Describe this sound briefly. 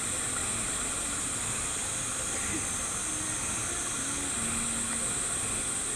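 A steady, high-pitched hiss that does not change, with faint scattered voices beneath it.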